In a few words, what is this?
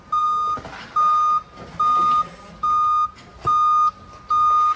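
reversing alarm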